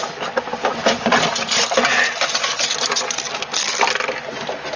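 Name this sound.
VHS cassette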